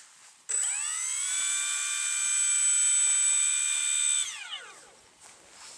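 Twin 80mm electric ducted fans of a Freewing A-10 RC jet spooling up sharply about half a second in to a steady high-pitched whine. The whine holds for about three and a half seconds, then falls away as the fans spool down.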